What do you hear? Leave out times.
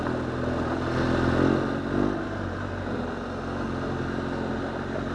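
BMW R1200GS boxer-twin motorcycle engine running while riding along a gravel track.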